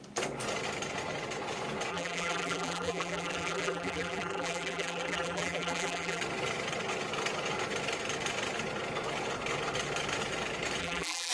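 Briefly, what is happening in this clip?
Drill press running as a large bit bores can-sized holes through a wooden board.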